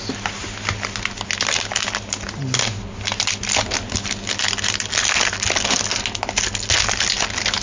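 Cellophane wrapper of a trading card pack crinkling in the hands as it is unwrapped: a dense run of irregular crackles from about one and a half seconds in.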